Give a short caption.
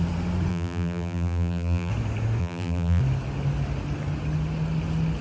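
City street ambience: steady traffic noise.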